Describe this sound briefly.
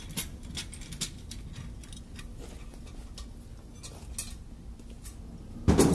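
Scattered metallic clinks and clicks from tools and spare-tire hardware being handled under a Chevrolet S10 pickup.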